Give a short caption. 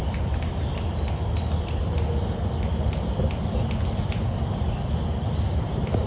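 Steady outdoor insect chorus, a continuous high buzz, over a low steady rumble.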